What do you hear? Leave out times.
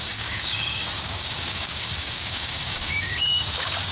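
A knife knocks sharply on a wooden cutting board about a dozen times as tomatoes are sliced.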